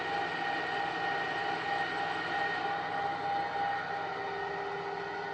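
2006 Runmaster RUN 330x1000RR lathe running with no workpiece, its spindle and headstock gearbox turning at 1255 rpm: a steady hum with several steady whining tones. About three and a half seconds in, one of the tones gives way to a lower one.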